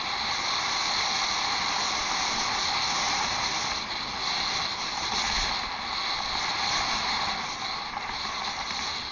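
A bicycle being ridden: a steady rolling hiss of tyres on the ground, swelling a little in the middle and easing toward the end.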